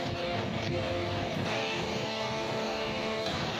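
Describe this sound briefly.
GYM-QT5 automatic concrete block making machine running under test.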